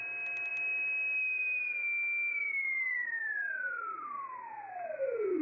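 Reuter RDR54 receiver in upper-sideband mode putting out steady whistles from carriers on the 20-metre amateur band over band hiss, with a few short clicks about half a second in. From about one and a half seconds in, as the receiver is tuned up, the whistles slide down in pitch one after another, the loudest falling to a low hum near the end.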